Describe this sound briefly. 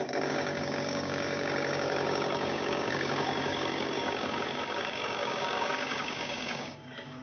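Wood lathe running with a steady motor hum while a gouge cuts the spinning spindle blank.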